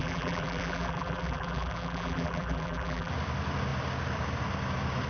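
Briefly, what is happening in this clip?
Heavy diesel engines working steadily under load as a Caterpillar 651B wheel tractor-scraper is push-loaded by a Caterpillar D10N bulldozer repowered with a C27 V12 diesel. The engines run at a constant pitch.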